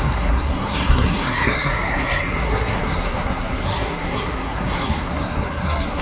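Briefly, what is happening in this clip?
Outdoor city ambience: a steady low rumble, with faint bird chirps now and then.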